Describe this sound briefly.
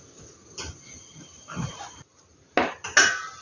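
Kitchen handling noises: knocks, clicks and a metallic clink as a paper instant-noodle cup and a stainless-steel kettle are handled on a table.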